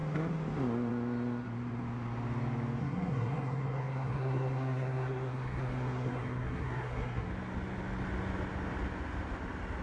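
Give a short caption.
Vehicle engines running at steady road speed with road noise, the engine drone holding a steady pitch and shifting several times.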